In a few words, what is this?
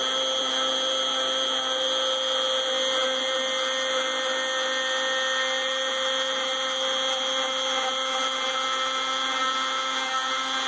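CNC router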